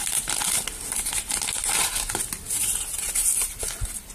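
Small clear plastic zip-lock bag crinkling as it is handled, with dense sharp crackles for the first two seconds or so, then softer rustling.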